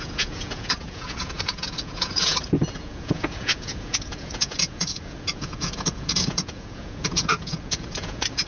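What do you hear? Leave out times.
Irregular clicks, taps and metallic rattles as an electric motor is dismantled by hand: long through-bolts and screws are worked out of the motor and dropped into a plastic parts tray.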